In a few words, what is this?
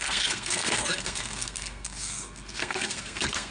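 plastic bag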